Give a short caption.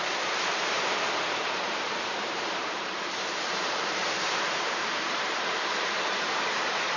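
Steady, even rushing noise of running water.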